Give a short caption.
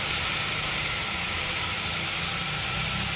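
A BMC road bike being pedalled on an indoor trainer, running with a steady whirring drone and hiss.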